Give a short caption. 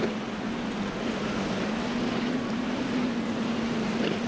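Outboard-powered center-console boats running at speed through surf. A steady engine drone sits under the hiss of breaking waves and spray.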